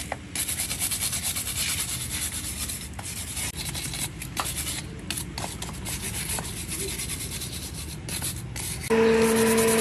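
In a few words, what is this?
sanding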